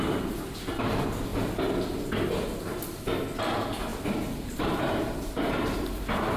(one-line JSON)
{"title": "stolzembourg, old copper mine, exit", "date": "2011-08-09 22:45:00", "description": "Climbing up a metal ladder construction to the exit of the mine. The sound of the steps and my heavy breathing.\nStolzemburg, alte Kupfermine, Ausgang\nAufstieg an einer Metalleiter zum Ausgang der Mine. Das Geräusch der Schritte und mein heftiger Atem.\nStolzembourg, ancienne mine de cuivre, sortie\nEscalade d’une échelle en métal vers la sortie de la mine. Le bruit des pas et de ma respiration intense.\nProject - Klangraum Our - topographic field recordings, sound objects and social ambiences", "latitude": "49.97", "longitude": "6.16", "timezone": "Europe/Luxembourg"}